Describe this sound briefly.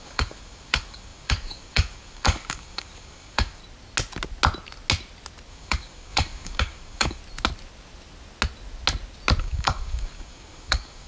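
Broad-bladed hatchet chopping into a wooden stick held upright on a stump, cutting it to a sharp point.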